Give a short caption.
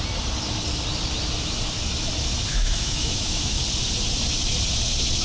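Outdoor ambience by a mountain stream.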